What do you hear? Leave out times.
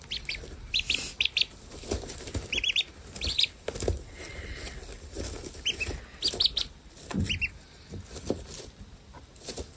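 Ducklings peeping softly in scattered runs of short, high peeps, with low rustling and shuffling as they move about in wood-shaving bedding.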